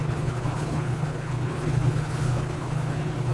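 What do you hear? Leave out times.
1973 Kone Asea Graham traction elevator, modernised, travelling in its shaft: a steady low hum from the machinery.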